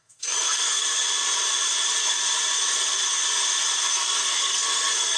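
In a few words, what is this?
coffee grinder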